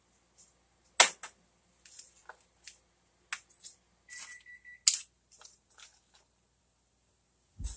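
A metal spoon clinking and scraping against a glass mixing bowl as flour, butter and egg are stirred, in separate sharp clinks with the loudest about a second in. Two low thumps near the end.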